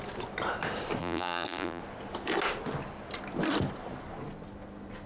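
A man's short groans and breathy gasps, about five in a row, as he wakes grimacing in bed, the last dying away about three and a half seconds in.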